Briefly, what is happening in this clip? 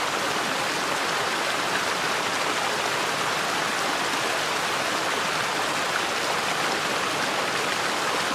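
Small waterfall spilling over rocks into a pool.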